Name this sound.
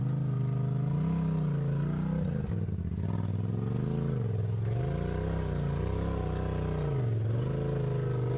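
UTV engine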